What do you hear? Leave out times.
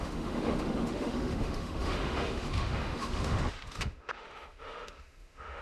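Mountain bike riding fast down a dirt forest trail, heard from a camera on the rider: wind on the microphone, tyre noise and the bike's rattling over the bumpy ground.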